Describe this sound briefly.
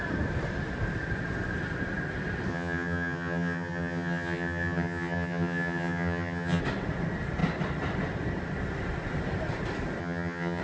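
R62A subway car running, heard from inside the car.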